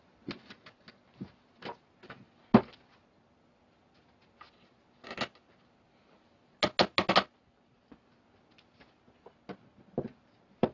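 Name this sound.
wooden slats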